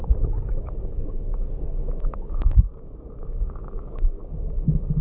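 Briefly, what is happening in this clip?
Muffled water sloshing and gurgling heard through a waterproof camera housing held underwater in the shallows, stirred by a dog wading beside it.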